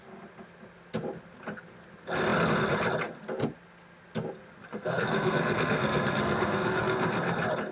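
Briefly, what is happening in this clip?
Domestic electric sewing machine stitching a seam in three runs, stopping and starting.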